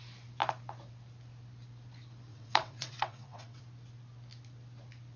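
A few faint clicks and taps from small craft pieces being handled, in two short clusters about one second and two and a half seconds in, over a steady low hum.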